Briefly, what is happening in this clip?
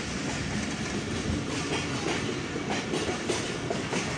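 Moving passenger train heard from inside its carriage: the steady rumble of the running coaches, with wheels clicking over the rail joints.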